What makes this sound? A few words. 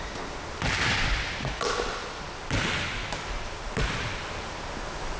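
basketball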